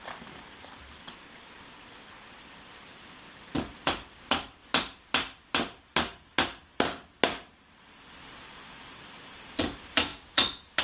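Claw hammer driving nails into a wooden framing strip: a run of about ten sharp, evenly spaced blows, roughly two and a half a second, then a short pause and a second run of blows near the end.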